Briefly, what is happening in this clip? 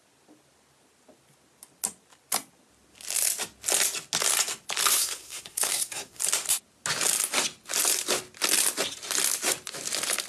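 Slime being squeezed, stretched and poked by hand, making wet sticky clicks and crackles.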